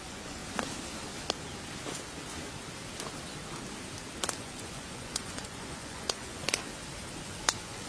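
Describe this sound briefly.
Open wood fire crackling, with irregular sharp pops and snaps over a steady hiss.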